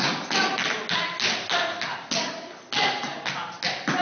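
Tap shoes striking the floor in a quick, uneven run of about twenty sharp, ringing taps, starting a moment in and stopping just before the end.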